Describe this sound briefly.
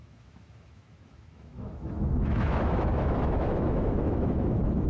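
Thunder: a low rumble.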